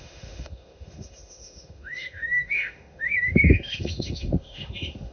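A songbird singing: a quick high trill about a second in, then a run of warbling chirps, with a few dull low thuds in between.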